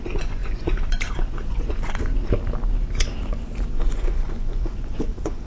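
A person chewing Chinese takeout food close to the microphone, with many small, irregular mouth clicks.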